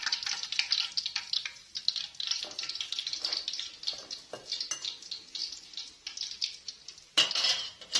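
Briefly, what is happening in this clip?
Pork ribs frying in hot oil in an aluminium pot, sizzling and crackling, with metal tongs scraping and knocking against the pot.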